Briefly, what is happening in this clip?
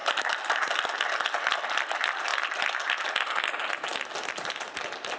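Audience applauding, starting abruptly and holding steady throughout.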